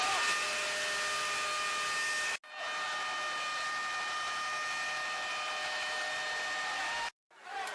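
Live sound from a building fire being fought: a loud, steady rushing noise with a held machine-like whine through it and crowd voices mixed in. It breaks off abruptly twice, about two and a half seconds in and near the end, where the footage is cut.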